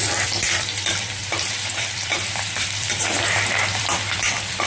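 Chopped garlic sizzling in hot oil in a kadai, with a metal spoon scraping and knocking against the pan several times as it is stirred.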